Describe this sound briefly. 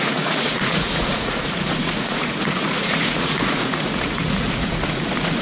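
Mountain bike rolling downhill over a wet, slushy forest track: steady tyre and wind noise, with occasional sharp clicks and rattles from the bike over bumps.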